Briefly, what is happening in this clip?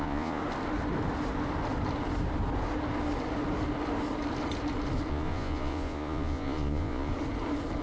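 Wind buffeting the microphone and tyre and road noise from a bicycle being ridden at a steady pace, with a constant low hum and a few faint ticks.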